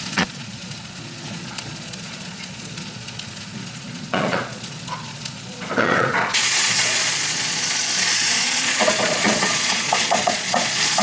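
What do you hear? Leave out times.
Food sizzling in hot oil in a pan on a gas cooktop, with a few sharp knocks against the pan.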